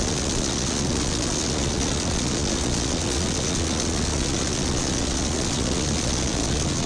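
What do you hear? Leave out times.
Go-kart engine running steadily under throttle as the kart laps the track, picked up close by an onboard camera so it is very loud and distorted.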